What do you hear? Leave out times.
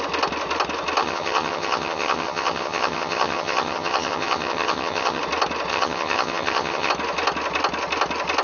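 Lister Petter PAZ1 single-cylinder diesel on a homemade garden tractor, running steadily with an even, regular beat of firing strokes.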